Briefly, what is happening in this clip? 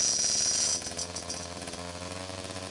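Small two-stroke pocket bike engine running on a freshly replaced carburetor. It revs high with a loud whine.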